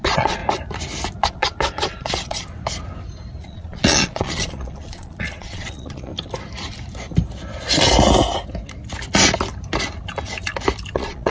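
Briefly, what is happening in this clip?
Wooden chopsticks scraping and clicking against the inside of a paper instant-ramen cup, with slurping and chewing as the last noodles and broth are eaten. The clicks are light and frequent, with a few louder slurps.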